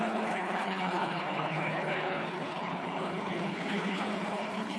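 Several race car engines running at speed at once, their steady engine notes overlapping at different pitches that drift slightly up and down.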